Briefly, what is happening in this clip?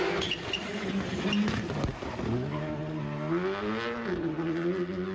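Škoda Fabia RS Rally2 rally car sliding past on loose gravel.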